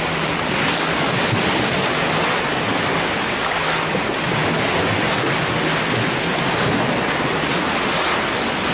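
Gulf of Mexico surf washing onto the beach: a steady hiss of waves, with wind buffeting the microphone.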